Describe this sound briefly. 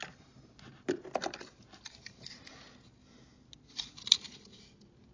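Loose die-cast toy cars being handled on a tabletop: scattered small clicks and knocks as they are moved and picked up.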